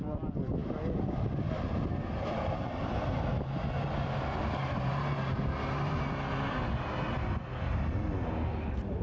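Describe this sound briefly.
Off-road 4x4's engine running as it drives through a mud pit, with spectators' voices and wind on the microphone mixed in.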